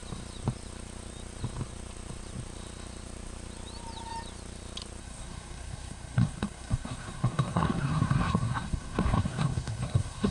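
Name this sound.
mountain bike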